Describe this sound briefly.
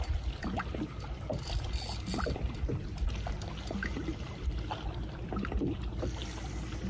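Sounds on a small fishing boat on the water: a faint low hum, with scattered small knocks and clicks against the hull and water moving around it.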